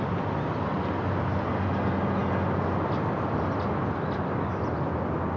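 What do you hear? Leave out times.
Steady vehicle engine and traffic noise: a low hum under a rushing haze.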